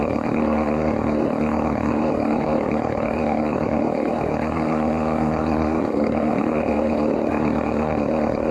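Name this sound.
model airplane engine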